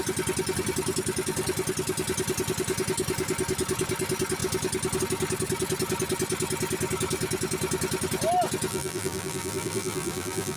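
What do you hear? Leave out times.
Outrigger fishing boat's engine running steadily under way, a fast even hum that holds constant throughout.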